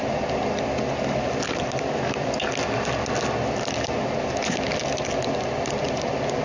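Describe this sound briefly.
Close handling noise from a handheld camera held against an ant-farm enclosure: scattered small clicks, taps and crackles over a steady low hum.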